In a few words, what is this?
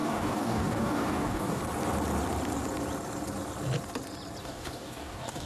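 car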